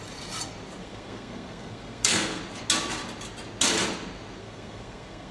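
Three short, harsh scrapes about half a second to a second apart: a strike-off bar drawn across the top of a freshly rammed sand-casting flask, levelling off the excess molding sand.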